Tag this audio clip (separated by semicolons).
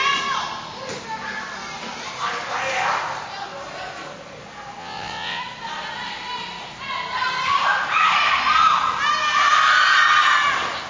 Basketball; Kids; School; Outdoors; Playing; Crowds; Ambience